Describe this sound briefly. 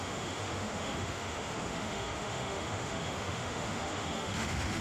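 Todoroki Falls' water rushing and splashing into its rock pool, a steady loud rush of falling water.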